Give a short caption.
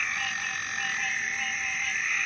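A continuous chorus of many frogs calling at once.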